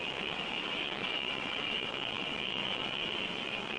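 Jet fighter's engine running steadily at taxi power: a high whine over a broad rush.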